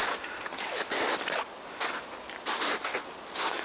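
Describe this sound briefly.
Footsteps crunching in snow.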